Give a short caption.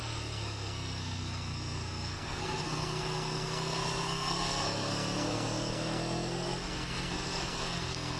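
Aprilia Tuono V4 1100 RR's V4 engine heard from the rider's seat under way, its revs climbing several times as the bike accelerates and dropping back between pulls.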